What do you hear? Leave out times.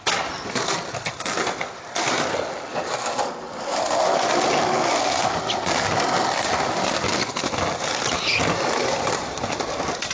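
Skateboards rolling on concrete, with repeated sharp clacks as tails pop and boards land.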